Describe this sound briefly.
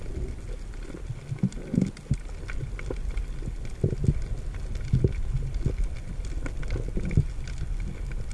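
Muffled rumble of moving water heard through a submerged camera, with many short sharp clicks scattered through it.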